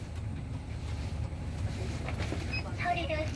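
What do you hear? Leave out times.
City bus running, heard from inside the cabin: a steady low drone that shifts in pitch with speed.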